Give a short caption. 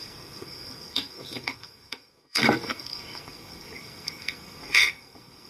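Metal spoon clinking and scraping against a glass plate and a plastic bowl, with several sharp clinks.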